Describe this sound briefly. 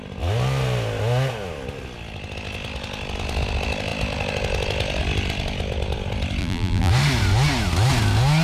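Stihl chainsaw revving up and down in several short bursts.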